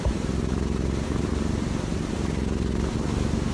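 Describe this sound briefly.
Domestic cat purring steadily and close up while being stroked.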